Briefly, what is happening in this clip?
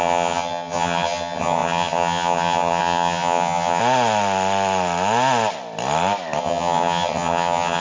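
STIHL two-stroke chainsaw ripping lengthwise through a coconut log under load, its engine pitch wavering up and down continuously as the chain bogs and frees in the cut.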